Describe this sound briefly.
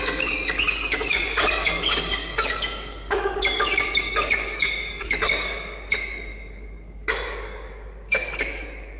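Peregrine falcons calling.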